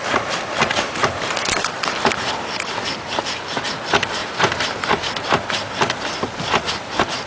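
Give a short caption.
Flip-flops tapping and slapping against a car's pedals as they are pumped.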